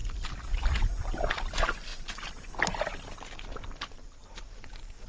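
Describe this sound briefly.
Legs wading through thick mud and muddy water: irregular sloshing and squelching as each step is pushed through and pulled out of the sludge.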